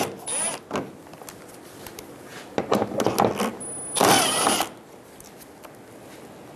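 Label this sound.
impact driver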